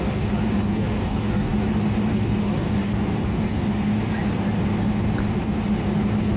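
Cabin noise inside a Boeing 777 taxiing: a steady low engine hum with a constant drone and rumble, unchanging throughout.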